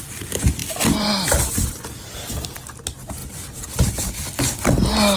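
Two short wordless vocal sounds, one about half a second in and one near the end, amid light clicks and scrapes of a boxed replacement taillight being handled.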